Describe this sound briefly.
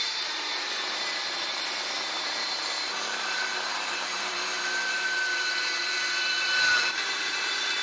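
A chisel scraping a spinning wooden blank on a homemade lathe driven by a washing-machine motor.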